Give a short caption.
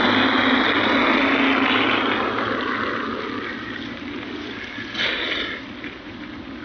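Cars driving past on a wet, slushy road: tyre noise and engine rumble swell to a peak and fade away.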